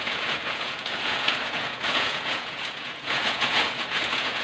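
Broth boiling in a large wok, a steady bubbling hiss, with a few louder rustling surges as dry pancit canton noodle nests are tipped in from a plastic bag.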